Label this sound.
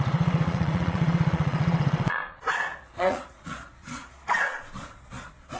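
dog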